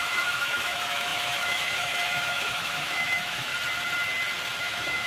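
Model railway freight train running along the track: a steady whine from the model locomotive's small electric motor over the rolling noise of the wagons.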